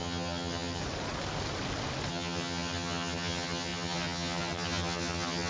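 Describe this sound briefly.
Water of the Trevi Fountain splashing and running over stone, picked up close by a handheld microphone: a steady rushing hiss that grows slowly louder.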